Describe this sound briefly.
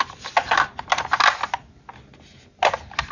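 Toy cars in plastic blister packs and small cardboard boxes being handled and shifted in a clear plastic storage bin: irregular rustling, crinkling and light plastic clatter.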